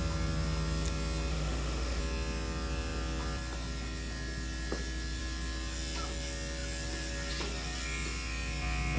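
Electric dog clippers running with a steady buzz while shaving a Yorkie puppy's matted coat down short.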